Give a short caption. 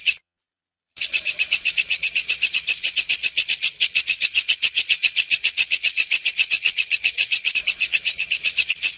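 Walang kecek, a katydid (bush cricket), stridulating: a fast, even train of sharp, high-pitched chirps.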